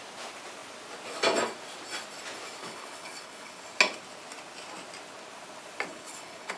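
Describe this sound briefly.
Ceramic tile pieces clinking and tapping against each other and the tiled surface as they are handled and fitted into place.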